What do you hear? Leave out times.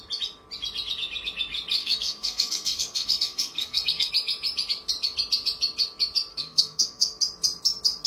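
Javan bush lark (branjangan) singing a long, fast run of quick chirping notes that sweep up and down in pitch.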